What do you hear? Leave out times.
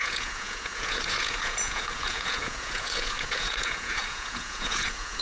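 Camera handled close to the ground among long grass: rustling, with scattered small clicks and knocks throughout, over a steady low hum.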